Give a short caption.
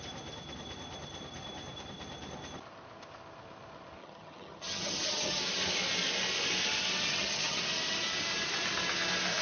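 Steam-powered sawmill's large circular saw blade cutting through a log: a loud, steady sawing whine whose pitch wavers up and down as the load on the blade changes, over a steady low hum.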